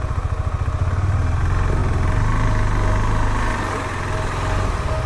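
Motorcycle engine idling with a steady low chug.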